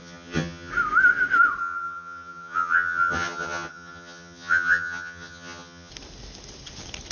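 A person whistling three times, each whistle warbling at first and then held on one steady high note, the kind of whistle used to call a dog.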